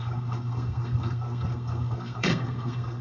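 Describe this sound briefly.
A steady low hum throughout, with a few sharp clicks and clinks of plates and utensils on the table.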